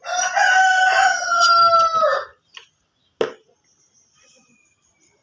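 A rooster crowing once, one long call of a bit over two seconds that drops in pitch at the end. A single sharp knock follows about a second later.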